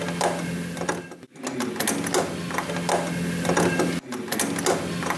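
Lock pick working inside a door lock: irregular small metallic clicks and ticks over a low steady hum, with two brief breaks in the sound.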